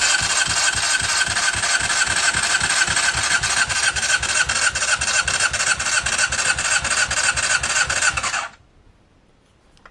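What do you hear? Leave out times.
Motorcycle engine cranked over by its electric starter for a compression test, spark plugs disconnected and throttle wide open.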